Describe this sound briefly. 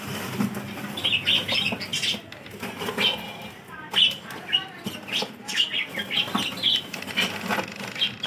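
Small birds chirping, over scattered clinks and knocks as lumps of burning charcoal are shifted and bricks are set on the metal lid of a large biryani pot heaped with coals for dum cooking.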